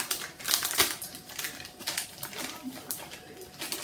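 Thin plastic food packaging, a clear film and plastic tray, crinkling as it is handled and pulled open, in quick irregular crackles.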